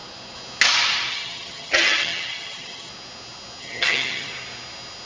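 Wooden practice swords (bokken) clacking together three times, the second strike a little over a second after the first and the third about two seconds later and slightly softer. Each sharp clack rings out with a long echo in a large gymnasium.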